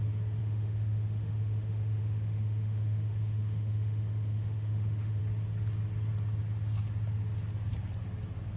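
A steady low machine hum, with a few faint short crunches of dogs chewing raw chicken in the second half.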